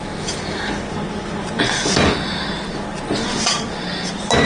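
A fork and hands knocking against a stainless steel mixing bowl as dough is worked by hand: a few sharp clanks, the loudest about two seconds in and near the end, where the steel briefly rings.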